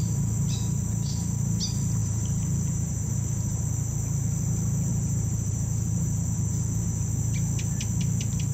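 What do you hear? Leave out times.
Steady high-pitched chorus of crickets and other insects, with a low steady hum underneath.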